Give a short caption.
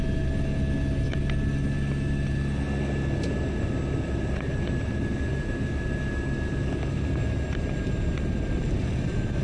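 Turbine helicopter's engine and rotor heard from inside the cabin while it sets down and runs on the pad: a steady whine over a low rumble.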